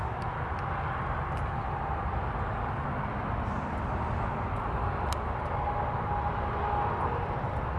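A 6.5-litre V8 diesel engine in a Humvee idling steadily, heard close up in the engine bay as a low, even rumble. A faint steady whine comes in over it in the last couple of seconds.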